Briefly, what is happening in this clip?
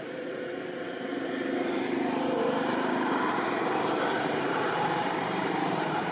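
A passing motor vehicle.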